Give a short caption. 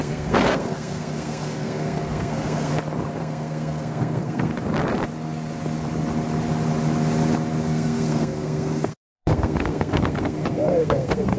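Outboard motor of a wooden river longboat running under way, with the rush of water and wind on the microphone.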